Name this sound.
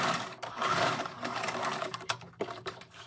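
sewing machine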